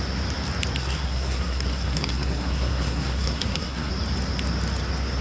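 Wood campfire crackling, with scattered irregular pops and snaps over a steady high-pitched drone.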